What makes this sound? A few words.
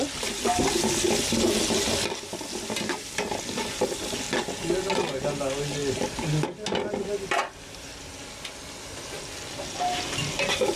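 frying onions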